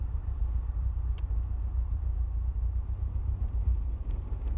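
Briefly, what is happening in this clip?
Open-top car driving at low speed, heard from the open cockpit: a heavy, steady low rumble of engine, road and wind.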